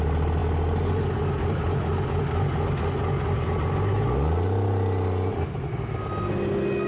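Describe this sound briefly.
Turbodiesel Dodge Ram pickups pulling a sled at full throttle.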